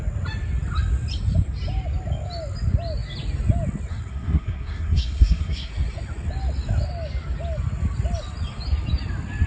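Birds calling: loose runs of short, arched mid-pitched calls, with sharp high chirps scattered among them, over a low rumble.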